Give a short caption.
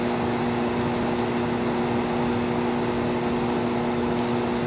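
Steady hum: a few held low tones over an even hiss, unchanging throughout.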